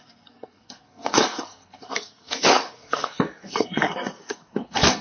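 A shipping package from an online order being torn open by hand: irregular rustling and tearing of packaging, with a sharp snap a little under two and a half seconds in and another about four and a half seconds in.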